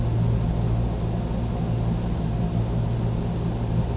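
A steady low hum with an even hiss underneath, unchanging throughout.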